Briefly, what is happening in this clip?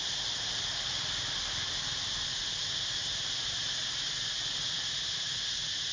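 Steady, high-pitched insect chorus that the uploader calls locusts, buzzing without a break, over a low rumble.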